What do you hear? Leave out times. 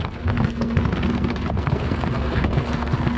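Bulk-waste truck running, with a steady hum that comes and goes under dense, irregular crackling and clattering.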